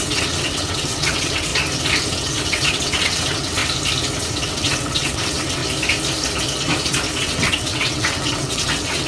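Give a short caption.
Panko-breaded coconut shrimp deep-frying in hot oil: a steady sizzle full of small crackles and pops, with a faint steady hum underneath.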